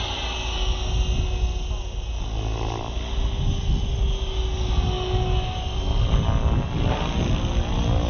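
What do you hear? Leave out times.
Align T-Rex 760X electric RC helicopter flying at low head speed, its rotor and motor giving a steady hum that swells and fades as it passes back and forth. Heavy wind buffeting on the microphone rumbles underneath.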